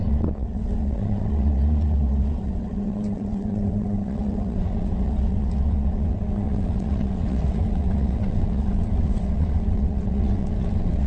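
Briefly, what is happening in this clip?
Talbot Talisman motorhome driving, its engine and road noise running steadily.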